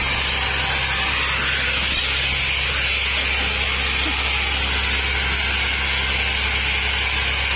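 Borewell drilling rig running steadily: a constant engine hum with an even hiss over it.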